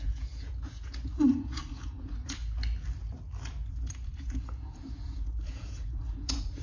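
Crispy Korean fried chicken being bitten and chewed close to the microphone: irregular crisp crunches and mouth sounds, with one sharp, louder sound about a second in.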